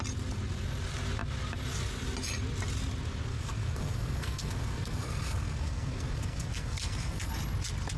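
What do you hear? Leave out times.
A cleaver chopping on a thick wooden chopping board.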